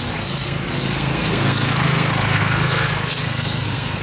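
Small birds chirping repeatedly, over a low hum that swells about halfway through and then fades.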